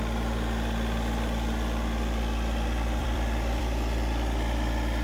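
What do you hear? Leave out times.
John Deere compact tractor's engine running steadily.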